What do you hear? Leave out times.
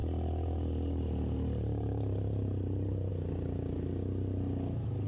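Snorkeled ATV engine running under load as it wades through deep muddy water.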